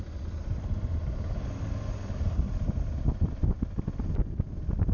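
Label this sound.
motorcycle engine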